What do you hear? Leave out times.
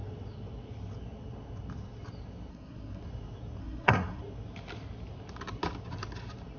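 Kitchenware handled on a wooden cutting board.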